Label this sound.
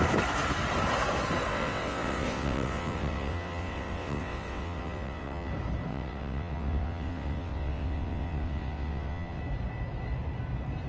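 passenger train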